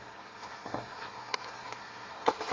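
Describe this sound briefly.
Handling noises from a steel tape measure being fetched and a handheld camera being moved: faint regular ticking.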